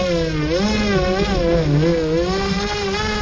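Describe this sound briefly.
Electric motor and air propeller of a scratch-built RC airboat on a 4S setup, heard from a camera on the boat itself: a steady buzzing whine whose pitch keeps rising and falling as the throttle is worked.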